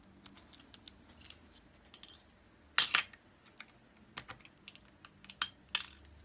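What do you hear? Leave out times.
Irregular clicks and light metallic clinks from an Abu Garcia Ambassadeur 2500C baitcasting reel and its small metal parts being handled.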